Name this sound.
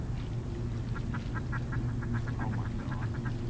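duck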